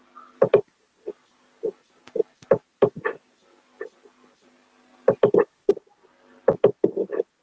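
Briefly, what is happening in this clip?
Computer mouse clicks and keyboard keystrokes: irregular sharp clicks coming in small clusters, with brief pauses between them, over a faint steady hum.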